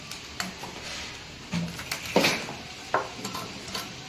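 Plastic clicks and knocks from handling drip-irrigation microtubing and its small plastic fittings on a table: about five short sharp clicks, the loudest about two and a half seconds in.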